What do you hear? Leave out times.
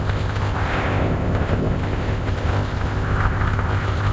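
Wind buffeting the microphone of a camera moving at speed down a ski slope, a steady low rumble.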